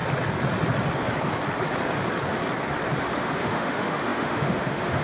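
Steady rush of a waterfall's water pouring and flowing over rocks, an even hiss with no single splashes standing out.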